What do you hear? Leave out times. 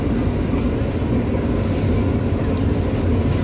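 Cabin noise on the upper deck of a London double-decker bus moving slowly in traffic.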